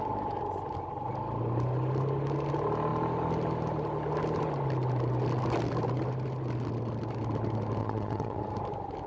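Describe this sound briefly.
Motorcycle engine running on the road.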